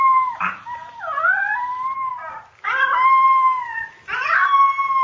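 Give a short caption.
Husky puppy howling.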